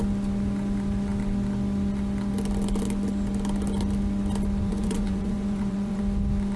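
Computer keyboard keys and mouse buttons clicking in short scattered runs over a steady low electrical hum.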